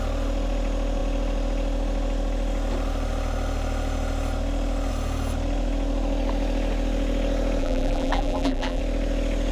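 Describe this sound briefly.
John Deere 1025R's three-cylinder diesel engine running steadily, with a few sharp knocks scattered through it.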